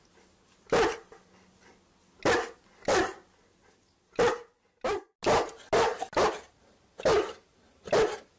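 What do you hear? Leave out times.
Large dogs barking: first a run of deep, echoing barks.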